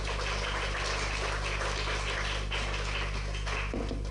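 Audience applauding, a dense patter of clapping that thins out and dies away near the end, over a steady low electrical hum.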